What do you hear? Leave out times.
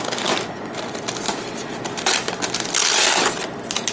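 White packing paper wrapped around a shipped potted plant rustling and crinkling as hands unwrap it, loudest in three bursts.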